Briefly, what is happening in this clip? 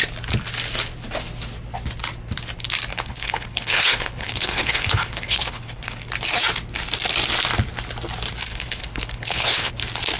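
Foil wrappers of 2019 Bowman baseball card packs crinkling and tearing as packs are ripped open and the cards handled, in irregular bursts.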